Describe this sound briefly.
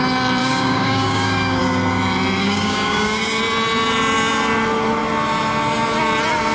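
Several radio-controlled racing boats running at speed on the water, their motor notes overlapping and sliding up and down in pitch.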